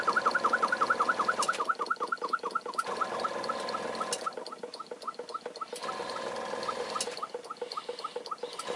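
Muncaster oscillating-cylinder model engine running fast: a quick, even chuff from each exhaust puff of the cylinder, about ten a second, over a light hiss. The beat slows a little and grows quieter from about four seconds in.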